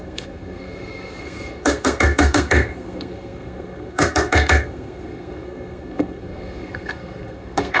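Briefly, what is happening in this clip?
Small metal clicks and taps as a TESA T80 dimple lock cylinder is taken apart with tweezers to remove its pins.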